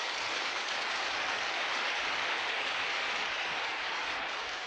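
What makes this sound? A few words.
crowd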